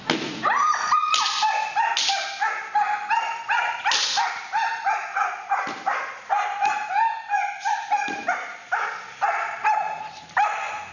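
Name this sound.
dog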